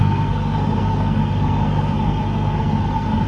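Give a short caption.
Diesel tractor engines running with a steady low engine note.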